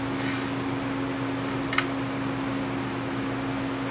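Steady mechanical hum in the shop, with faint scratching of soapstone on a rusty steel circular saw blade as an outline is traced, and a single sharp click about two seconds in.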